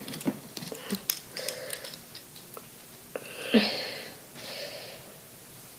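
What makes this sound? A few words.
breathing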